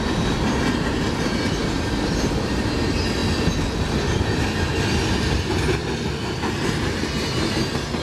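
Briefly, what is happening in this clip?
Freight cars of a passing freight train (tank cars, boxcars and a covered hopper) rolling by on steel wheels, a continuous rolling noise on the rails.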